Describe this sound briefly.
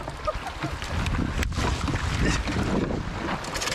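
Rushing river water and paddle splashes as a canoe runs a stretch of fast, shallow current. Pine branches brush and scrape over the canoe and camera.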